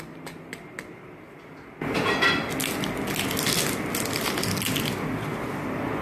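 Knife cutting through the crisp, deep-fried pastry crust of a vegetable samosa: a few faint clicks, then from about two seconds in a loud, crackling crunch with many sharp snaps as the blade breaks through the crust.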